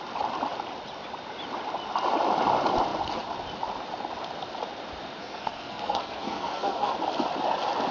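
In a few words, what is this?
water splashing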